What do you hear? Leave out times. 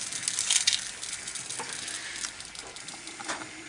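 Chunky glitter being scooped with a plastic spoon and sprinkled onto an epoxy-coated tumbler: a soft hiss with scattered faint ticks as flakes land on the cup and the paper beneath.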